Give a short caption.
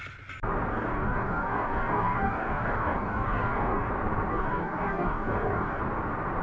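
Steady car and road noise as heard from a dashcam inside a moving vehicle.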